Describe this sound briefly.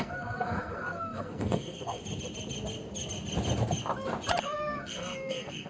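Chickens clucking.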